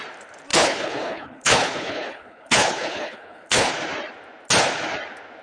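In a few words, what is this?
revolver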